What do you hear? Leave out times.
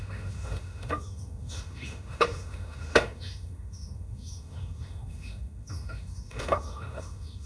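Rusty bench vise being worked by hand: its sliding steel T-handle clinks against the screw, four sharp metallic clinks with a short ring.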